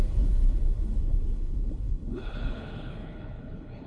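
Deep low rumble of a trailer bass hit dying away, with faint high ringing tones coming in a little over two seconds in.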